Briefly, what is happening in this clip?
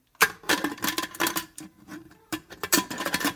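Stainless steel pressure cooker lid being set on the pot and worked into place.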